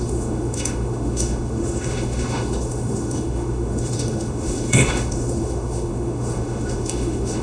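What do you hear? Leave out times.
Close-miked eating.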